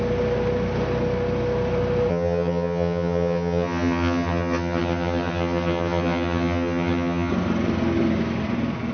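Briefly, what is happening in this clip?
Honda 13 hp single-cylinder petrol engine of an insulation-blowing (carding) machine running steadily under load.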